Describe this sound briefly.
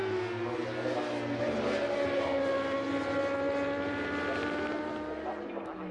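A 1000 cc superbike racing motorcycle being ridden through a series of bends.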